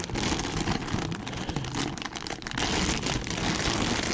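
Clear plastic bag crinkling and rustling as hands turn a jersey over inside it, with a louder stretch of crinkling about three seconds in.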